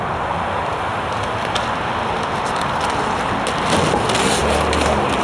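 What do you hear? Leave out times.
Steady rushing roadside noise of traffic and skate wheels rolling on tarmac, with a few sharp knocks.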